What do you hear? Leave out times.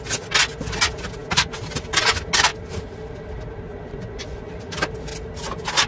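Rusty steel license plates being handled and set down one by one on a wooden workbench: irregular sharp clacks of thin metal on wood, with light scrapes in between.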